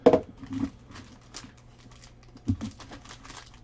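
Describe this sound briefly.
Panini Contenders football card packs being torn open by hand: foil wrappers crinkling and tearing, with cards rustling and handled.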